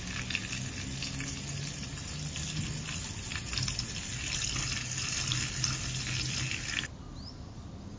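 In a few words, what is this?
water tap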